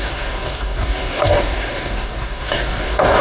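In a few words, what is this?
handling noise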